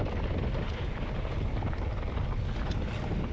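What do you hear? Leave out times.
Wind buffeting an action camera's microphone and mountain-bike tyres rolling over a dry dirt trail at speed, a steady rushing noise with scattered clicks and knocks from the bike over rough ground.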